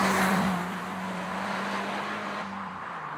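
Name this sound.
car engine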